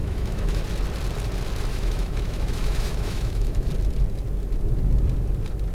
In the car in the layby off the, Ipsden, Oxfordshire, UK - Layby with traffic, wind, rain on windscreen, and weather bass
I have been exploring the soundscape of my commute and listening specifically in my car along my most regularly driven route - the A4074. This is the sound inside the car in the middle of a windy and rainy storm, with the wind buffeting the vehicle and the passing wash of the traffic. It's a bit low as I had the mics down quite low to cope with the hardcore rumble of the road.